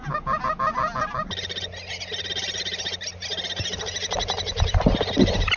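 Flock of Canada geese honking and clucking, many short calls overlapping; the calling grows denser and louder about one and a half seconds in.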